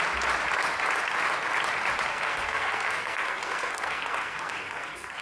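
Audience applauding, the clapping thinning out and then cutting off suddenly near the end.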